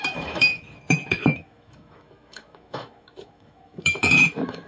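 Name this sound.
spoon in mug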